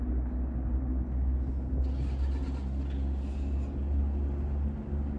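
Steady low rumble of a vehicle's engine and tyres driving through a road tunnel, with a steady hum. A faint hiss joins from about two seconds in.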